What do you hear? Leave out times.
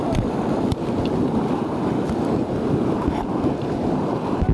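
Whitewater rapids rushing steadily past an inflatable raft.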